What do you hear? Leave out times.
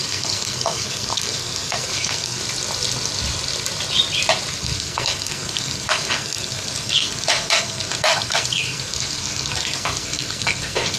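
Onion and tomato masala frying in oil in a nonstick wok.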